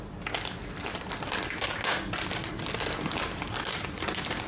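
A foil My Little Pony blind bag being crinkled and torn open by hand: a run of sharp crackles, with one louder crack about two seconds in.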